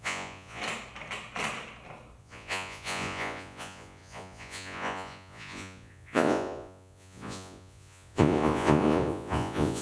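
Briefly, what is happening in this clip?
Hard plastic parts knocking, clicking and scraping as a Power-Pole Micro Anchor is handled and fitted onto its plastic mount on a kayak's stern. The knocks come irregularly.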